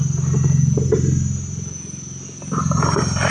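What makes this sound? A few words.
fruit in bucket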